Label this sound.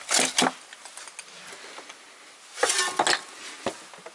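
trowel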